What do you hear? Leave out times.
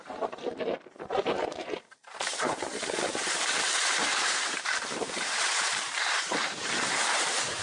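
Skis sliding on groomed, packed snow at speed.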